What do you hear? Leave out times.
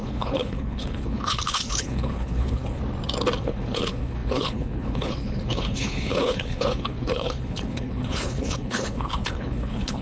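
Close-up eating sounds.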